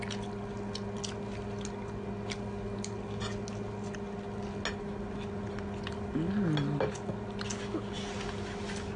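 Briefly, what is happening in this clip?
People eating at a table: scattered sharp clicks of spoons and forks on plates and quiet chewing, over a steady low hum.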